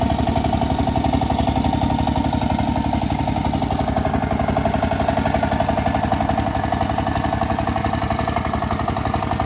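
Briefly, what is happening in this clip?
Inboard engine of a small wooden fishing boat chugging steadily as it motors along the river, with an even, fast pulsing beat.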